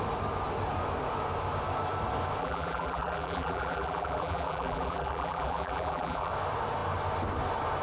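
Tram running along street track at steady speed, heard from inside the car: an even rumble of wheels on rail with a faint steady high tone.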